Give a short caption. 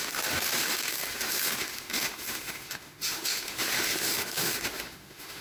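Black plastic courier bag crinkling and rustling in irregular bursts as it is handled and pulled open.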